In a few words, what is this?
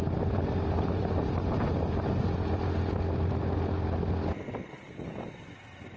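motorcycle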